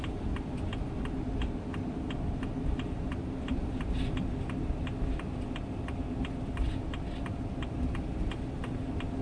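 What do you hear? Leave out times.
A steady low rumble with a constant hum, under a fast, even ticking and scattered sharp chirps from a large flock of small birds swarming overhead.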